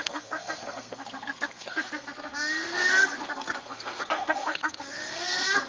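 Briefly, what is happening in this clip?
Birds calling: runs of rapid short notes.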